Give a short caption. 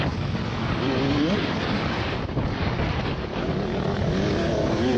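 KTM 150 SX two-stroke dirt-bike engine heard from the rider's helmet camera at race pace, revving up and dropping again through gear changes several times, with wind rushing over the microphone.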